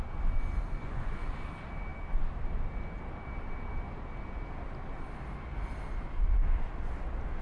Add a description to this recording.
The public wind harps designed by Mark Garry with the traffic of the N4 passing between Sligo and Dublin.